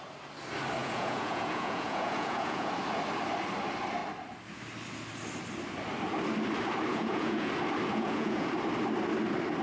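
Hyundai Rotem 2000-series electric metro train running past on the track, a steady rush of wheel-and-rail rolling noise. The noise dips about four and a half seconds in, then a second pass follows that is louder and deeper.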